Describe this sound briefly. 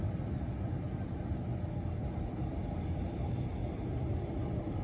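Airliner jet engines running: a steady, loud, low engine noise across the airfield.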